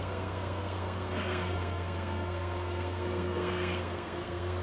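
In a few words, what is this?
engine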